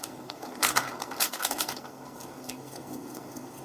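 Plastic sachet of ground pepper being shaken and tapped over a pot of soup: a cluster of quick crinkly rustles and clicks about a second in, then a few lighter taps.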